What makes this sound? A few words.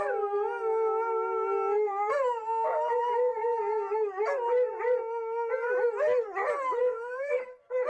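dog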